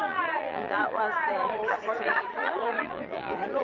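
Several people talking at once: loud, overlapping chatter of voices.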